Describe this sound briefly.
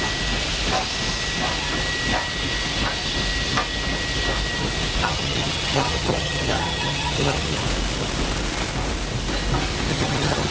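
Heritage steam train passing at slow speed: a steady low rumble as the locomotives go by and the carriages roll past.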